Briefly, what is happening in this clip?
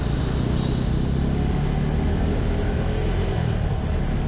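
Motorcycle engine running steadily on the road, with a constant rush of road noise.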